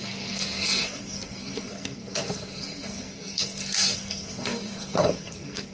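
A person chewing fried chicken and pasta with a full mouth: a handful of short, wet mouth clicks and smacks, over a steady low hum.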